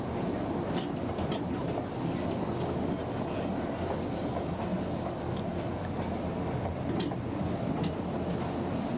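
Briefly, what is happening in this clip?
A 2 ft gauge narrow-gauge passenger train running along the track, heard from aboard the open carriages: a steady rumble of wheels on rail with frequent sharp clicks and clatter.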